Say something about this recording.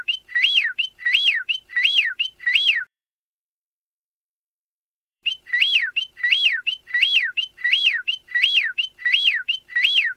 Sound effects > Animals
TOONAnml-Blue Snowball Microphone, CU Whipporwill Nicholas Judy TDC
A whippoorwill. Human imitation.